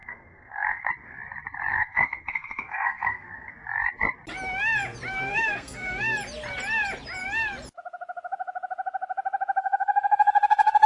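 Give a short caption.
A run of animal calls in separate clips. First comes a string of short chirping calls.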